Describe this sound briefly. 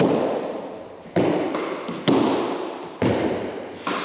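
Rugby fives rally.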